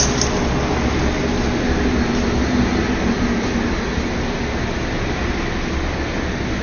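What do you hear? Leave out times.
Steady low background rumble.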